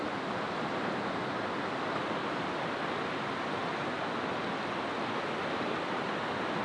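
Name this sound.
stream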